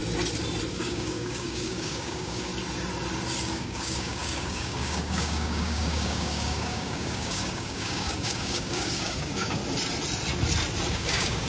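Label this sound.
pressure washer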